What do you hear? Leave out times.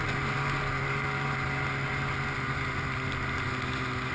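Snowmobile engine running at a steady cruising speed.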